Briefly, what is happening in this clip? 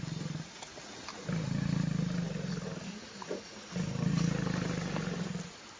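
Male lions growling during a fight.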